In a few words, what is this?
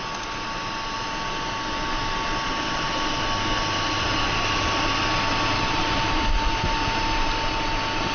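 machine noise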